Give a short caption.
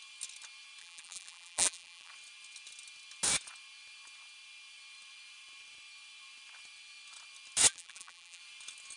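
A handful of short, sharp knocks against a quiet room, spaced irregularly.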